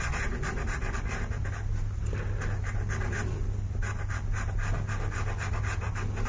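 Pastel pencil scratching over textured paper in quick, repeated back-and-forth shading strokes.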